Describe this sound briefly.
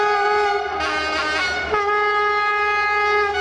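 Air horn of the GM-re-engined CFR diesel locomotive 65-1300-6 sounded in a long sequence of short toots and longer blasts, played like a tune.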